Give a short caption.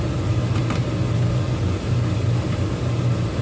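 A steady low mechanical rumble that does not change.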